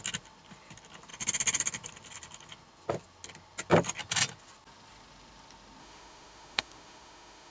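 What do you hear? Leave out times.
Small metal hardware being handled and fitted by hand: a series of clicks and clinks from nuts, washers, bolts and a steel linkage rod going onto a crank arm.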